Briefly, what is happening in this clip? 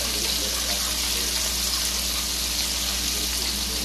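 Battered squirrel pieces shallow-frying in hot oil in a skillet: a steady sizzle with fine crackling, over a faint low hum.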